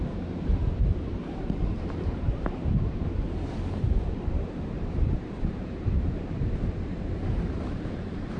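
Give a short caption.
Wind buffeting the microphone of a camera riding a chairlift: a steady rushing noise with irregular low rumbles.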